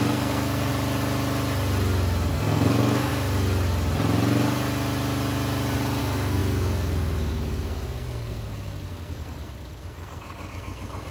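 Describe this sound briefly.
Cold four-cylinder diesel engine of a 20 kVA emergency generator running fast.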